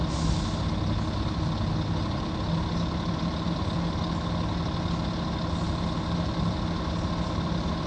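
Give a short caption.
Volvo D10A-245 six-cylinder diesel engine of a Volvo Olympian double-decker bus idling steadily.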